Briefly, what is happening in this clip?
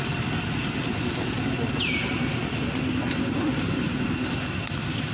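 Steady low outdoor rumble, like distant traffic or wind.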